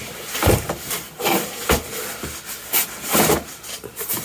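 A cardboard shipping box being pulled and torn open by hand: scattered rustling with several short, sharp cardboard knocks and scrapes.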